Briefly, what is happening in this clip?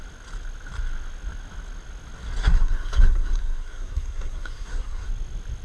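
Kayak hull pushing through thin creek ice, with scattered crunching and cracking knocks over a low rumble.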